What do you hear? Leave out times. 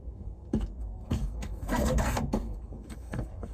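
Rustling, crinkling and tapping as sheets of Kilmat foil-backed sound-deadening mat are handled, peeled and pressed onto a vehicle's bare sheet-metal roof.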